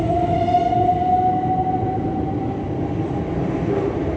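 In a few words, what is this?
electric train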